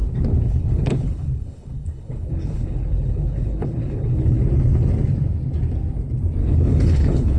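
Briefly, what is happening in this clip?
A car driving over wet, rough road, heard from inside the cabin: a steady low rumble of engine and tyres, broken by occasional short knocks and rattles.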